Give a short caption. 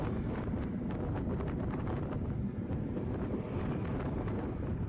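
Wind buffeting the microphone on a moving motorcycle, a loud steady rumble with the motorcycle's engine and road noise underneath.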